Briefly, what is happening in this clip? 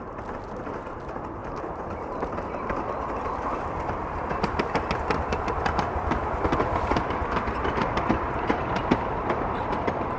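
Miniature steam locomotive Waverley, 10¼-inch gauge, approaching with a short train of wagons and passing close by. The sound grows steadily louder to a dense run of sharp clicks as it goes past.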